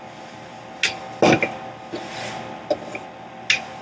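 Rolling pin knocking against the countertop while pastry dough is rolled out: four separate sharp knocks, the loudest about one and a half seconds in.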